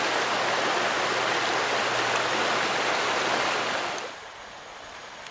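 Rushing water of a shallow creek riffle, a steady wash that falls much quieter about three and a half seconds in.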